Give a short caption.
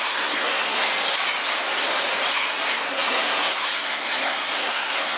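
Powder packaging machine running: a steady mechanical clatter of many fine, dense clicks.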